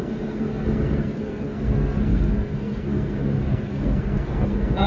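Inside the cabin of a Lexus LX450 (Land Cruiser 80 series), its 4.5-litre straight-six running with a steady drone while it drives slowly over a rough dirt road, with an uneven low rumble from the road. A voice starts briefly near the end.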